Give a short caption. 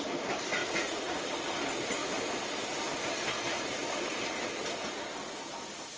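Steam-hauled passenger train heard from inside a carriage.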